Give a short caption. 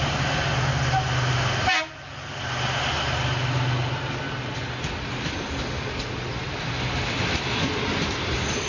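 CFR class 82 LDH diesel-hydraulic locomotive working under power as it pulls a passenger train out of the station, a steady low drone.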